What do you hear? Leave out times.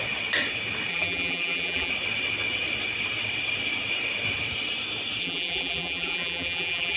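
Metal ladle stirring potato-and-eggplant curry in an aluminium pot, with a dozen or so clinks and knocks against the pot's side, busiest in the first two-thirds, over a steady hiss.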